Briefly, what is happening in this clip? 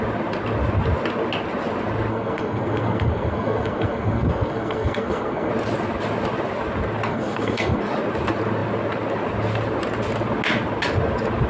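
Hard plastic toy shell parts clicking and knocking as they are handled and fitted together.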